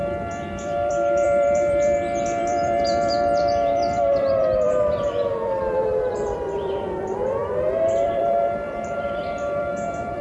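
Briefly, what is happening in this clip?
Federal Signal 2T22 dual-tone tornado siren sounding a steady two-note chord during its monthly test.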